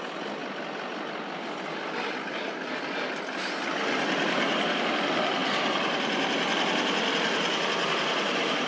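A four-wheel drive driving along a rough dirt track: a steady rumble of tyres and road noise, getting louder about three and a half seconds in.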